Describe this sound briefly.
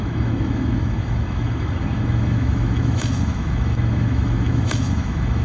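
Steady low outdoor rumble.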